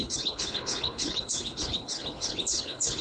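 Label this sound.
bird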